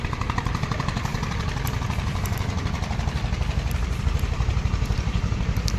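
A vehicle engine idling, a steady low rumble with a fast even pulse.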